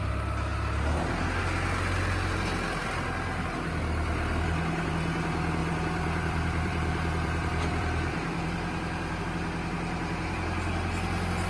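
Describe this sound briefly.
Mahindra Arjun NOVO 4x4 tractor's diesel engine running steadily.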